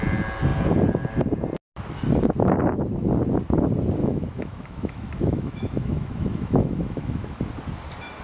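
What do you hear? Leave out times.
Wind buffeting the camera microphone in uneven gusts.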